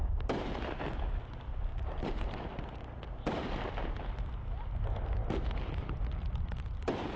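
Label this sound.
fireworks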